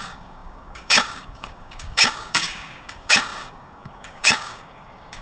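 Custom KWA KM4 airsoft electric rifle (AEG) firing single shots at a steady pace, six sharp cracks about a second apart.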